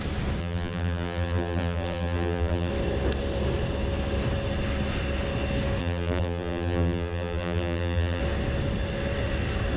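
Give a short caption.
Small motorboat's engine running steadily at speed, with water rushing past the hull and wind buffeting the microphone.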